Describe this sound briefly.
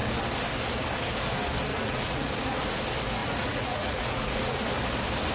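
Steady high-pitched insect chorus, even and unbroken throughout.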